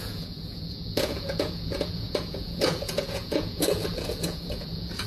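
Flat screwdriver backing the screw out of an electric water heater's sheet-metal inspection cover: a run of small, irregular clicks and ticks between about one and four seconds in, over a steady low hum.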